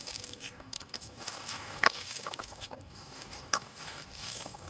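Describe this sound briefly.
A hand squishing and kneading rice in a steel plate, with irregular scrapes and sharp clicks of fingers against the metal.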